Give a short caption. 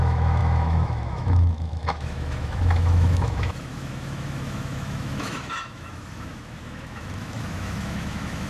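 Massey Ferguson 1523 compact tractor's three-cylinder diesel engine running steadily while the tractor scrapes a slurry-covered yard.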